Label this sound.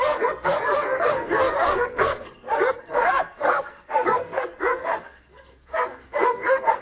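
dog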